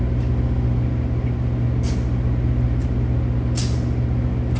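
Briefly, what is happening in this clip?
Steady low hum in the room, with short scattered eating noises, about eight in all, as noodles are slurped and metal chopsticks work in a metal bowl of cold noodles.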